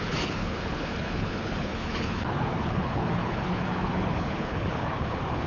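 Steady road traffic noise, a continuous wash of passing cars with no distinct events.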